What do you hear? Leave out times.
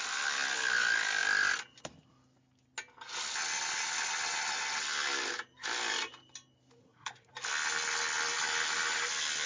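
Electric impact gun running down clutch pressure-plate bolts onto the flywheel.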